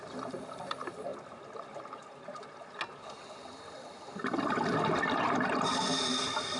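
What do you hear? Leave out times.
Scuba diver's regulator breathing heard underwater.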